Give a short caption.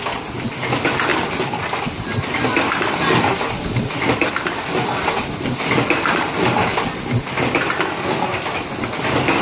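Automatic earloop face mask production line running, with the uneven repeated clatter and clicking of its stations cycling.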